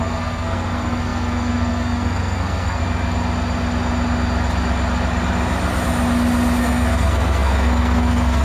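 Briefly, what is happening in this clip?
New Jersey Transit diesel commuter train passing.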